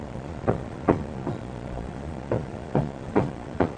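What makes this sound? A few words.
ticks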